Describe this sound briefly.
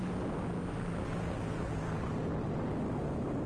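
Yamaha MT-07's 689 cc parallel-twin engine running steadily while the bike cruises, with wind rushing over the helmet-mounted microphone.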